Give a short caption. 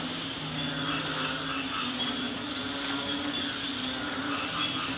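Night chorus of frogs and insects: steady high insect trilling over repeated low frog calls.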